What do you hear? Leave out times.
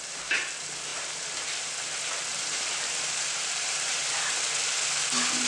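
Thick masala paste sizzling in a kadai on the stove.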